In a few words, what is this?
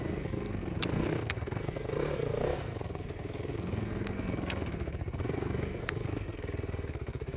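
motorcycle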